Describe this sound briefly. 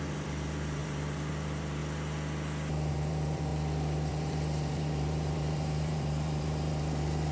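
Wood-Mizer LT40 Wide sawmill's engine running steadily.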